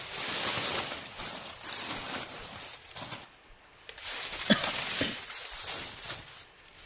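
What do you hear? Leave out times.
Large dry leaves rustling and crackling as a person shifts about among them. The rustling comes in uneven bursts, with a few sharp snaps.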